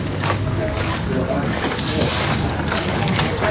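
Indistinct voices of people talking at a distance, over steady outdoor background noise with a few light clicks.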